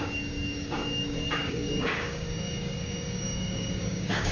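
A faint steady high-pitched whine, with a lower steady tone that stops about one and a half seconds in, and a few short soft hissing noises, the loudest near the end.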